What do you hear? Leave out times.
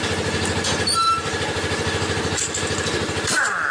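An engine runs steadily.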